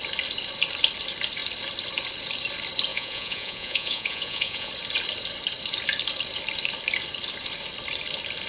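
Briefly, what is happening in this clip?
Running water trickling and bubbling steadily, with a constant patter of small splashes and drips and no deep roar.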